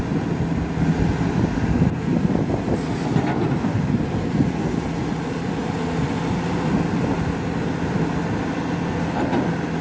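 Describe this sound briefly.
SDLG crawler excavator's diesel engine running steadily as the machine digs, a low drone with occasional faint knocks.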